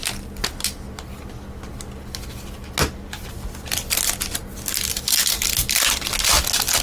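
Trading-card packs crinkling and cards being handled and flicked through by hand: irregular clusters of quick clicks and rustles, with one sharp snap about two and a half seconds in.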